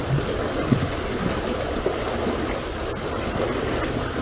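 Steady rush of moving water, with a light knock about a second in and a faint click about three seconds in.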